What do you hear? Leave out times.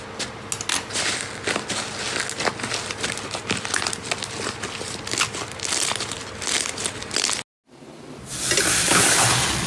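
Hands squeezing and pressing crunchy, bead-filled slime, making dense crackling and popping in swells.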